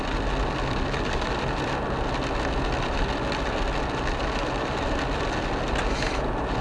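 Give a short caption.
Steady in-cabin road noise of an Isuzu MU-X driving on a wet road in rain: tyre hiss on the wet surface over the engine's hum.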